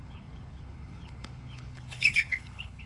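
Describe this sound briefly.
Young chickens peeping.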